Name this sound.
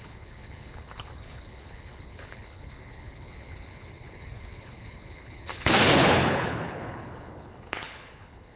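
fireworks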